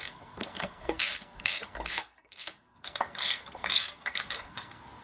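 Ratchet wrench with a 13 mm socket working nuts loose: bursts of quick pawl clicks, a short pause in the middle, then more clicking that stops about four and a half seconds in.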